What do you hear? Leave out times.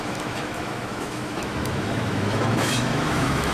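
Street traffic noise with a motor vehicle passing.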